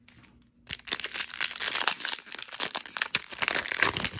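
Foil wrapper of a Magic: The Gathering draft booster pack crinkling and crackling in the hands as it is torn open, starting about a second in.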